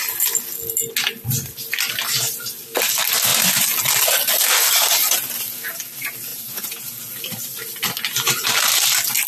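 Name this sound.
snack pouring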